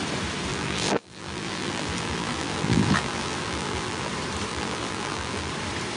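Steady patter of rain on wet ground. A sharp click comes about a second in, and a smaller low thump comes near three seconds.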